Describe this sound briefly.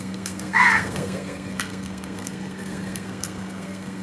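House crows cawing: five loud single caws at irregular intervals.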